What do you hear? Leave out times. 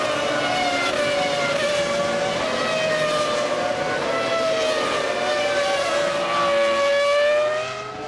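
Several Formula One cars' 3.0-litre V10 engines running at high revs on track, their overlapping pitches rising and falling through gear changes as they pass.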